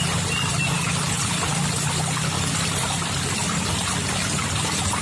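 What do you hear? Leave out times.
River water trickling and flowing steadily.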